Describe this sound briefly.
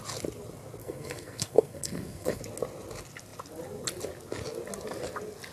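Close-up mouth sounds of someone eating ripe mango.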